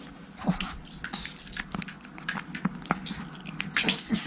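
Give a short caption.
Pomeranian dogs jostling right at the phone, giving short growls among irregular rustles and clicks.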